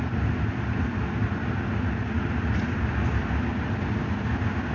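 Steady low rumble of road and tyre noise with a motor hum inside the cabin of a self-driving electric minibus, moving at about 29 km/h through a tunnel.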